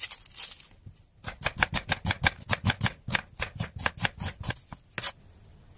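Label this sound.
knife chopping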